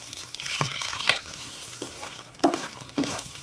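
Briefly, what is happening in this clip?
Wooden spoon stirring and scraping thick tomato sauce in a cast-iron pan: irregular clicks and knocks of the spoon against the pan among wet, sloppy sounds of the sauce.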